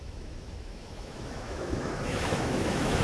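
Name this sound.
ocean waves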